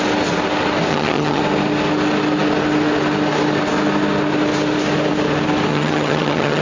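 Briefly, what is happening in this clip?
Clay-brick production machinery, driven by electric motors and gear reducers, running steadily.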